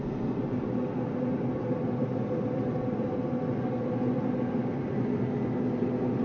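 Steady, even hum of a Pit Boss Austin XL 1000 pellet grill's combustion fan running.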